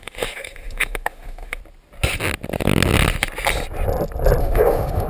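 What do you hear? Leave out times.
Hard plastic wheels of a PlasmaCar ride-on toy rolling across a hardwood floor.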